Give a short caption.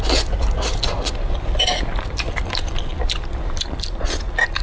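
Close-up mouth sounds of a person eating saucy noodles: slurping and chewing, with many short wet clicks and smacks at irregular intervals.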